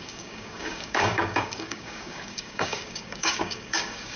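Metal ladle clinking and scraping against a metal pot while stirring jaggery lumps melting in a little water: a handful of irregular knocks, the loudest about a second in.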